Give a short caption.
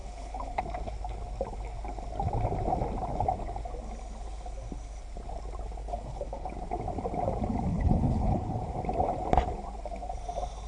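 Muffled underwater water movement with slow swelling surges over a steady low rumble and hum, broken by a few sharp clicks.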